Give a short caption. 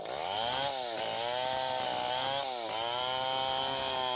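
Stihl two-stroke chainsaw cutting through an anonang log.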